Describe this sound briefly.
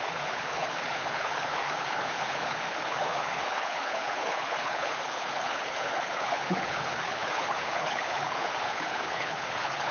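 Mountain stream running with a steady, even rush of water.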